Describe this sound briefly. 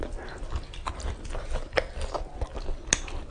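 Two people eating by hand close to the microphone: steady chewing with many sharp, wet mouth clicks, over a low steady hum.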